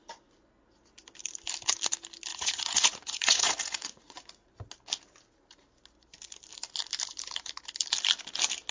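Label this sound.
card pack wrapper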